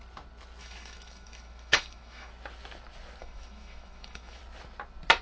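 Small items being taken out of a fabric pouch and set down on a wooden tabletop: light clicks and rustles of handling, with two sharp knocks, one about one and a half seconds in and one near the end.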